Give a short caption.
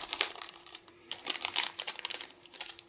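A plastic Ziploc bag crinkling as gloved hands handle and open it. The crinkling comes in bursts.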